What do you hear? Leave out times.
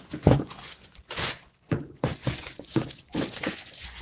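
Thin clear plastic bag crinkling and rustling in irregular bursts as hands pull it off plastic containers.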